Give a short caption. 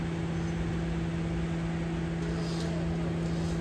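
BYD electric garbage truck's machinery humming steadily at a low pitch.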